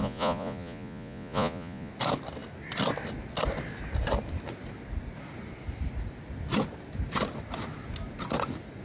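Metal shovel digging into soil: about a dozen irregular sharp scrapes and chops as the blade is driven into the earth and dirt is lifted out of the hole, with pauses between strokes.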